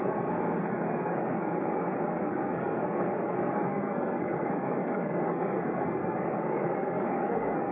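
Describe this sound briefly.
Airbus A330 cabin noise in flight, heard inside the cabin by a window over the wing: an even, unbroken rush of airflow and engine noise.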